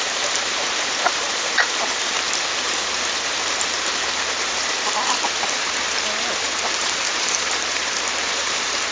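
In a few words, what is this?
chicken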